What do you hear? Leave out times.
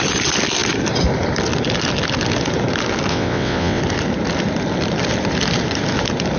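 Plastic zip-top bag and noodle packaging crinkling and rustling as pasta is poured into a cooking pot, over a steady rushing hiss.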